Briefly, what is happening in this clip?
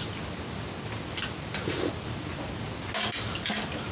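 Eating sounds of vegetable biryani eaten by hand.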